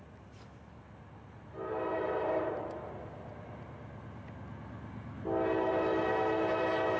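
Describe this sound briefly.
Norfolk Southern diesel freight locomotive's multi-chime air horn blowing the grade-crossing signal: long, long, short, long, with the last long blast the loudest. Under it the rumble of the approaching locomotives grows steadily louder.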